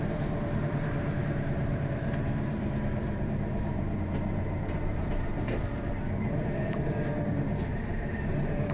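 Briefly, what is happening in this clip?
Mercedes-Benz Citaro city bus engine idling steadily while the bus stands still.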